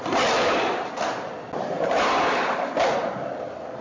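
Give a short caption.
Skateboard wheels rolling and carving around a concrete pool bowl, a loud continuous rumble broken by sharp knocks and thuds of the board. The rolling noise stops abruptly and starts again several times.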